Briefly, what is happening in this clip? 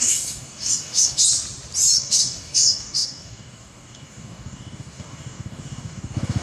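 A quick run of about ten short, shrill, high-pitched squeaky animal calls.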